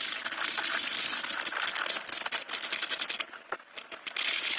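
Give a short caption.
Toothbrush bristles scrubbing needle-nose pliers in a tub of liquid.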